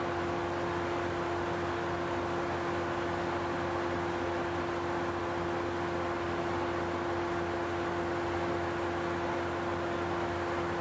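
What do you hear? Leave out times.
Steady electrical hum and whir with one strong held tone, from the onboard equipment of an electric commuter railcar standing at the platform.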